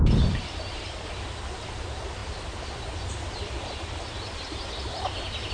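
Birds calling faintly over a low, steady rumble.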